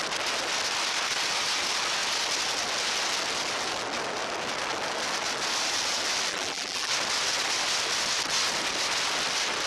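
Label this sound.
wind noise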